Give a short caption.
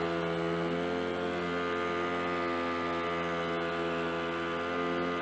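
Small outboard motor on an inflatable PVC boat running steadily at an even speed, a continuous drone that neither rises nor falls.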